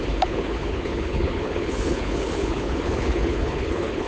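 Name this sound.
room noise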